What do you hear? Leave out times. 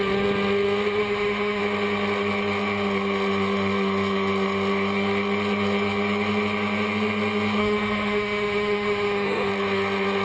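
A tricopter's three motors and propellers droning steadily, heard through its onboard camera.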